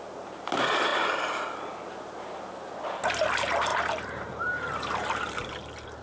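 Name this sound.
water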